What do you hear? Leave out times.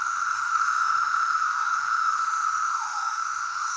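Chorus of periodical cicadas.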